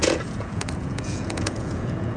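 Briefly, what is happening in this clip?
A road vehicle driving along, heard from inside the cabin as a steady low engine and road noise.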